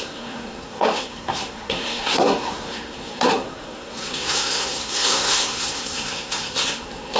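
A metal spoon knocking and scraping against a mixing bowl as soft ganache is scooped into a plastic freezer bag, with a few sharp clicks, then a stretch of plastic bag rustling a little past the middle.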